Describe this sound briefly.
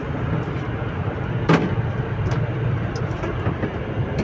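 Steady in-flight cabin drone of an Airbus A330, the low rumble of engines and airflow heard inside the lavatory.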